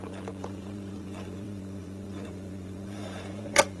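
Small clicks and taps of a soldering iron working on the lugs of a guitar volume potentiometer, with one sharp click near the end. A steady electrical hum runs underneath.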